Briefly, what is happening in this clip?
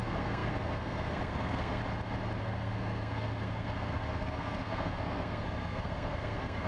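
Harley-Davidson V-twin motorcycle engine running steadily at cruising speed, with wind and road noise.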